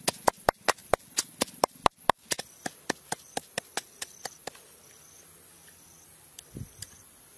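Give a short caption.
A wooden pestle pounding in a small mortar bowl: a few scattered knocks.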